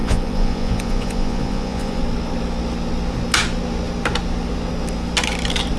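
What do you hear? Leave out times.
Plastic clips of an HP Pavilion TouchSmart Sleekbook laptop's palm rest snapping loose as it is pried off around the edges: sharp clicks and snaps at irregular intervals.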